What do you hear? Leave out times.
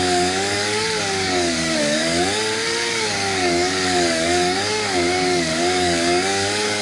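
Pneumatic grinder with a backing-pad disc cross-cut grinding paint off a sheet-metal panel.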